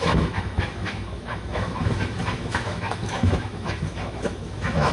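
Labrador and Lucas terrier puppies play-wrestling on a fabric dog bed: irregular scuffling of paws and bodies, with the dogs panting.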